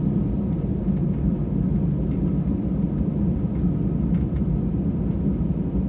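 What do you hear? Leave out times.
Jet airliner cabin noise while taxiing after landing: a steady low rumble from the engines at taxi power and the rolling airframe, heard inside the cabin, with a faint steady whine.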